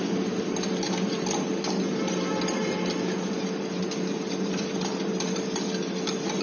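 Wire whisk beating eggs, oil and powdered sugar by hand in a glass bowl, its wires clicking lightly and irregularly against the glass a few times a second.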